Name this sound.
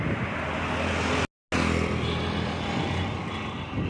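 vehicle engine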